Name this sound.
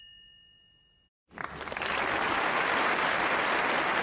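applause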